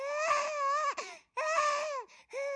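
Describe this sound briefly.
Exaggerated, mock wailing and sobbing in a high-pitched voice: about seven long drawn-out cries with wavering, falling pitch, broken by short catches of breath.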